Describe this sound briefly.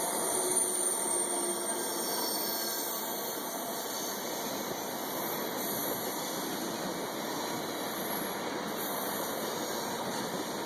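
Ethanol tank cars of a freight train rolling past on the rails: a steady rumble and clatter of steel wheels on track.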